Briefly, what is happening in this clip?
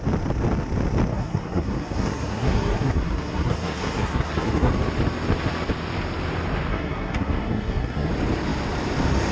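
Racing go-kart engine heard from the kart itself, running hard under heavy wind buffeting on the microphone. The engine note rises and falls with the revs through the corners.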